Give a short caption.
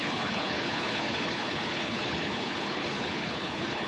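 Cockpit noise of an Embraer Phenom 100 twin-turbofan light jet in flight.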